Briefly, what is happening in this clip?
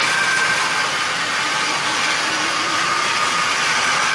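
Model railway train running on its track: a steady whirring hiss of the small locomotive motor and the wheels on the rails, swelling a little now and then as the train passes nearer.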